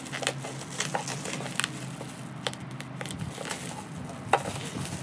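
Bubble wrap crinkling as it is slit open with a box cutter and pulled apart, with many irregular sharp crackles.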